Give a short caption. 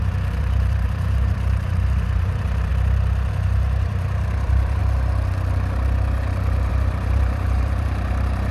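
Nuffield 3/42 tractor's BMC three-cylinder diesel engine running steadily under load while pulling a plough, a low, even engine note.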